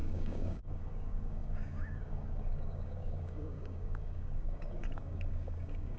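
A putter strikes a golf ball once, a short sharp click near the end, over a steady low outdoor rumble and faint bird chirps.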